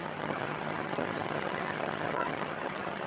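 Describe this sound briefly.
Steady hiss and low hum of an old optical film soundtrack.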